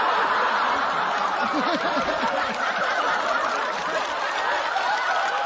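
Studio audience laughing, many voices together, breaking out right after a punchline and holding loud and steady.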